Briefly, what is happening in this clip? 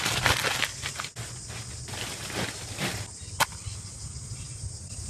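Matches being struck on a matchbox and held to dry twig kindling.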